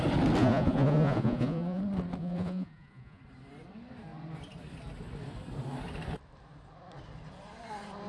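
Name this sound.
rally car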